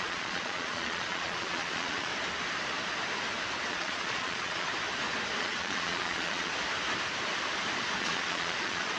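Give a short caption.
Steady, even hiss throughout.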